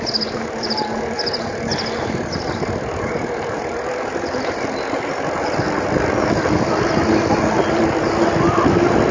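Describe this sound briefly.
Bicycle riding along a tarmac cycle path: steady tyre and wind noise with small bumps and knocks from the ride.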